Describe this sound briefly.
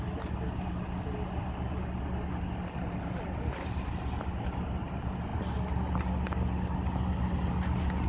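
A fire engine's diesel engine idling steadily, its low hum growing slowly louder, with voices in the background.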